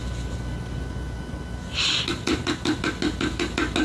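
A plastic product bottle being banged repeatedly upside down to work out the last of a nearly empty curl and style milk: after a quiet first half and a short hiss, a rapid run of sharp knocks, about six a second.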